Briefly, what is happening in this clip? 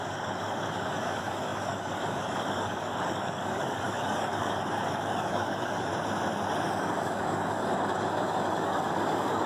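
Preet 987 self-propelled combine harvester running under load while harvesting standing grain: a loud, steady engine and machinery drone that holds level throughout.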